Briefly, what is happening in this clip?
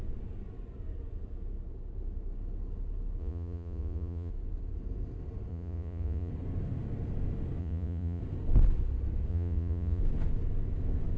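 Caterpillar C13 ACERT diesel engine of a NABI 416.15 transit bus, heard on board from the rear seats as the bus drives: a steady low rumble.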